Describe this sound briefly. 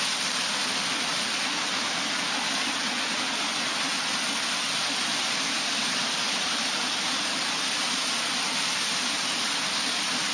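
Ocean surf breaking and foamy backwash rushing over the sand close by, a steady rushing hiss with little rise and fall.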